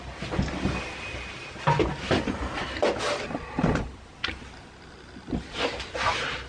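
Camera being handled and adjusted up close: a scattered series of short knocks and clicks in a small room.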